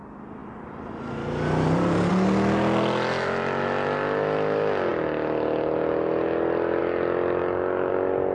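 Mercedes-Benz C63 AMG's naturally aspirated 6.2-litre V8 accelerating hard: the exhaust note climbs in pitch, drops sharply at an upshift about four and a half seconds in, pulls steadily again, then falls near the end.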